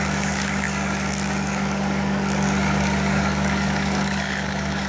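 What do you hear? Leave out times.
Ditch Witch SK850 compact tracked loader's engine running steadily, driving a hydraulic stump grinder attachment whose toothed wheel is grinding into a tree stump.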